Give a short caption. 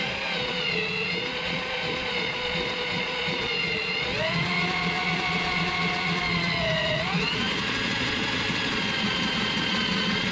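Power drill with a twist bit drilling a hole through a plastic kayak deck.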